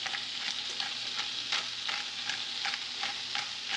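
Red porgy fillet sizzling in butter in a hot skillet at medium-high heat, a steady frying hiss. Over it a hand pepper mill grinds black pepper in short crunching twists, about three a second.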